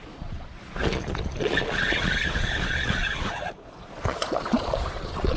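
A spinning fishing reel being cranked with a steady whir, then splashing and knocks at the water's edge as a small fish is pulled in.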